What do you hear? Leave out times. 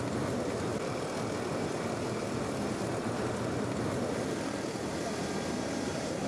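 Fiber laser cutting machine cutting sheet steel: a steady, even rushing hiss with no breaks or changes in pitch.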